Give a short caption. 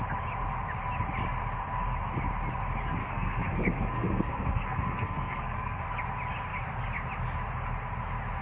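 A large flock of 21-day-old broiler chickens peeping and calling continuously over the steady hum of the shed's ventilation fans.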